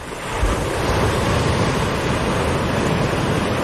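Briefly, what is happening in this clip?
Gentle surf washing up a sandy beach and drawing back.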